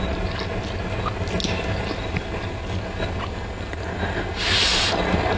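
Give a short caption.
Close-up mouth sounds of a person eating saucy instant noodles: wet chewing, with three short slurps of noodles.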